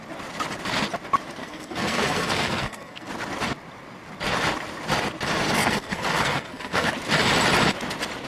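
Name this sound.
construction machinery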